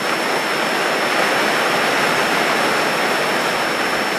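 Steady rushing cabin noise of a Grumman single-engine light airplane in cruise flight: engine, propeller and wind heard as an even hiss, with a faint thin high tone. It comes in suddenly at the start.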